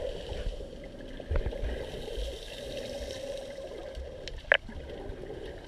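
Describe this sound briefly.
Muffled gurgling and sloshing of seawater moving around an action camera held underwater, with a few sharp knocks.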